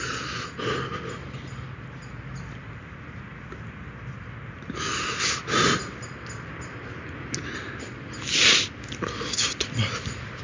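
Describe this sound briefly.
Short bursts of sniffing and heavy sighing breaths from a woman, separated by near silence.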